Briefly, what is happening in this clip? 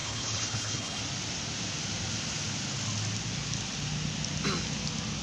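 Vehicles driving through a flooded street: engines running and water noise.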